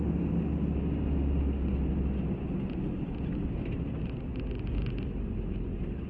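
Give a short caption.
Toyota Land Cruiser 70 on the move, heard from inside the cabin.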